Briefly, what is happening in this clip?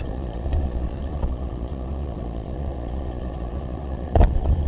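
Muffled underwater sound picked up through a GoPro's waterproof housing: a steady low rumble.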